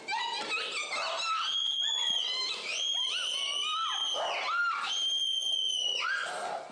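A girl screaming with joy: short excited cries at first, then three long high-pitched screams, each held a second or more, before the sound falls away near the end.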